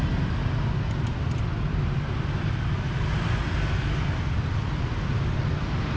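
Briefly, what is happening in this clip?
Steady street traffic noise from motor vehicles, with a constant low rumble and no single event standing out.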